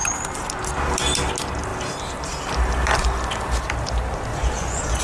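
Melted butter sizzling softly in a small cast-iron skillet on a charcoal grill, with a few sharp taps of a utensil about a second in. A low wind rumble on the microphone comes in about halfway through.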